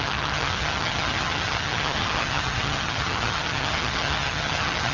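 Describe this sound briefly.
Steady outdoor background noise: an even hiss over a low rumble, with no distinct event standing out.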